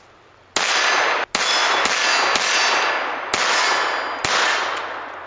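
Kel-Tec CP33 .22 LR pistol fired unsuppressed, about six shots at an uneven pace. Each shot leaves a long ringing tail that runs into the next, and the last one fades out near the end.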